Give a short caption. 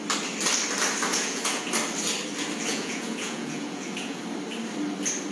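Snooker shot.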